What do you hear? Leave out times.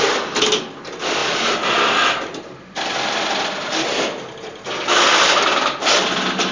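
Tesla P51 electromechanical telephone exchange at work.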